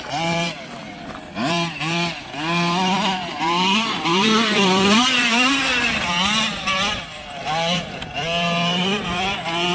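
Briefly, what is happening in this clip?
Two-stroke petrol engine of a 1/5-scale Losi MTXL radio-controlled monster truck, revving up and down over and over as it is driven hard across rough dirt.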